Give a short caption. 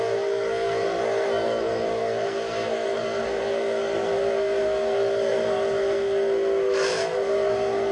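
Dremel Moto-Shop scroll saw running steadily as its blade cuts through 5 mm plywood, a constant motor hum.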